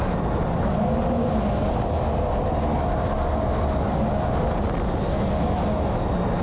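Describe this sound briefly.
Mini jet boat's Yamaha MR-1 1.1-litre four-stroke three-cylinder engine, out of a WaveRunner VX110, running steadily at high throttle, its pitch wavering slightly, over rushing water and wind.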